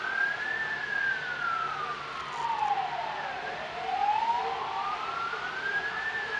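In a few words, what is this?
siren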